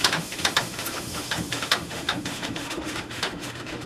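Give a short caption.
Ratchet wrench clicking rapidly as bolts are backed out of a metal trailer rack.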